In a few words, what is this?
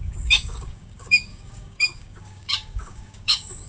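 bird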